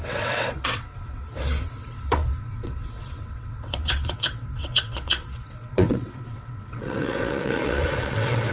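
Handling noises from a small plastic RC truck body and a bottle of CA glue being worked on the bench: soft clicks and taps, a sharper knock about five and a half seconds in, and a hissing rustle of about two seconds near the end.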